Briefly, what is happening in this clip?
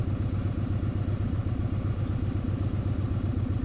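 Kawasaki VN2000 V-twin engine running steadily during a ride.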